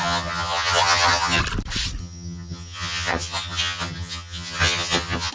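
Water splashing as a hooked motoro stingray thrashes at the surface beside a boat, then, about two seconds in, a run of sharp knocks and thumps as the ray is hauled aboard onto the deck.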